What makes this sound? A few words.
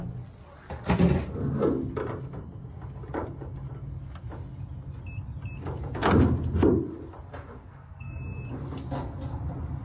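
dryer drum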